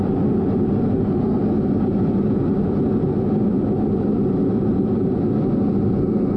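Diamond DA40's piston engine and propeller droning steadily in cruise, heard inside the cockpit.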